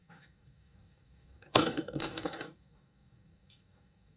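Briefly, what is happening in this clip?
Light hard clinks of a paintbrush against painting gear.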